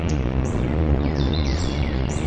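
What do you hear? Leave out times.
Woodland ambience: scattered short bird chirps and calls over a steady low background rumble.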